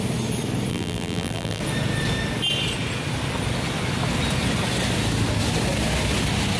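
Steady city street traffic noise: a continuous low hum of motor vehicle engines passing and idling on the road.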